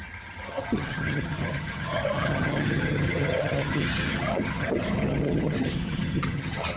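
Low, unsteady rumbling noise on a hand-held phone microphone as it is carried along, with a few faint, brief voices.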